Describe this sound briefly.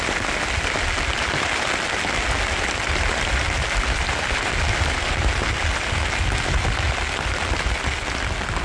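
Steady rain falling on plastic sheeting stretched over a roof, many separate drop hits over an even hiss, with a low rumble underneath.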